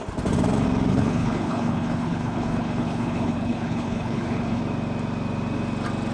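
Small engine of the vehicle towing a loaded utility cart revs up about half a second in, then runs at a steady speed as it pulls the cart along.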